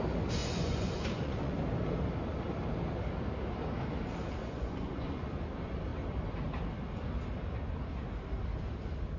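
Downtown local subway train pulling out of the station and running away down the tunnel, its rumble slowly fading. There is a brief high-pitched burst about half a second in.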